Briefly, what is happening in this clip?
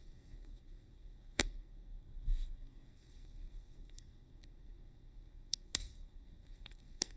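Gloved hands handling a new Apple Watch Series 3 and peeling off its clear plastic protective film.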